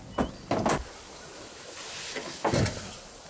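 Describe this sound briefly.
Knocks and clunks of gear being handled on a pickup truck's tailgate and bed drawer.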